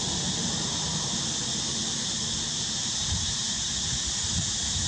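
Steady, loud outdoor background hiss concentrated high in pitch, with an uneven low rumble underneath.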